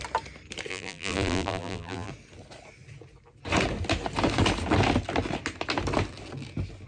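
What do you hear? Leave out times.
Gift packaging crinkling and rustling as it is handled, with scattered knocks of objects being moved.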